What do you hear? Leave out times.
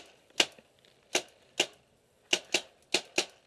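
Paintball markers firing.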